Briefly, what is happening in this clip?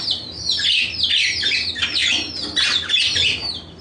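Budgerigar chirping and chattering: a continuous run of short high chirps mixed with sharper calls.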